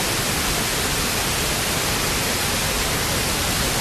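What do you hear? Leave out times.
Artificial rock waterfall cascading into a pool: a steady, even rush of falling water, heavy in the hiss range.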